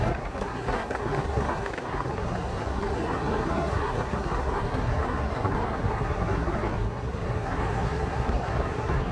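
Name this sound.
skateboard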